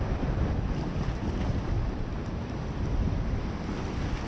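Ocean surf washing and breaking in the shallows, with heavy wind rumble on the microphone.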